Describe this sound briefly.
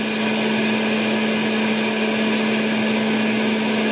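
Electric circular saw running steadily at speed, a steady motor whine, while a steel umbrella-rib wire is pressed against the spinning blade to grind its tip to a fine point.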